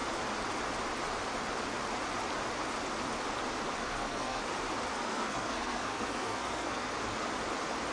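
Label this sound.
waterfall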